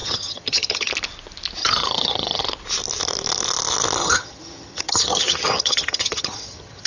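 Pit bull mouthing and gnawing at a person's hand, making wet chewing and clicking sounds, with breathy noises in between; the loudest comes about one and a half seconds in.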